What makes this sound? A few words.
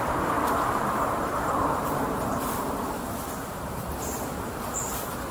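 insects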